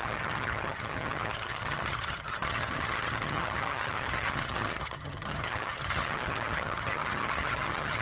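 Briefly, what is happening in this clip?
Powerboat underway at speed: a steady rush of wind and water over the boat, with the engine droning underneath, briefly dropping a couple of times.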